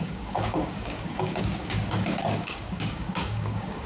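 Bread slices topped with cheese and corn toasting on a hot non-stick tawa, giving faint, irregular crackling ticks, two or three a second.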